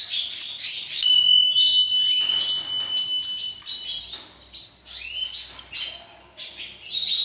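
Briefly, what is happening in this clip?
A brood of canary chicks about 20 days old, begging with rapid high-pitched chirping as the female feeds them.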